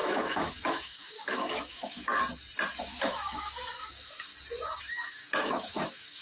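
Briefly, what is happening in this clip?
Boiled potato cubes frying and sizzling in oil in a nonstick frying pan, stirred with a spoon that scrapes and knocks against the pan at irregular moments.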